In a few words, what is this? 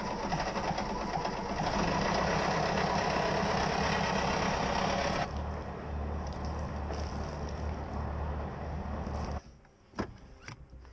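boat engine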